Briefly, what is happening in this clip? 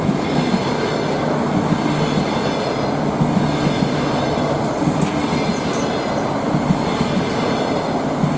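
ЭП20 dual-system electric locomotive and its double-deck passenger coaches passing.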